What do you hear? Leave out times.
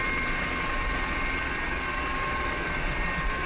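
Helicopter rotor and turbine engine running steadily while hovering, heard from inside the cabin at the open side door, with a thin high whine over a deep rumble.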